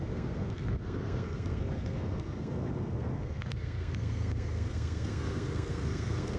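Yamaha FZ-S motorcycle riding on a rain-soaked, flooded road: steady wind buffeting the microphone over the low running of the engine and the hiss of wet tyres.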